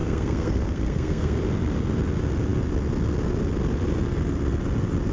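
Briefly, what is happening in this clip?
Steady wind rush over the microphone mixed with the Yamaha YZF-R3's 321 cc parallel-twin engine running at highway speed, the bike slowing from about 160 to 130 km/h.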